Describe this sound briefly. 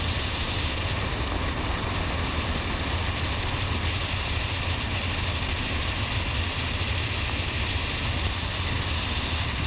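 Freefall wind noise: air rushing over a skydiver's camera microphone, a loud steady rumble with hiss.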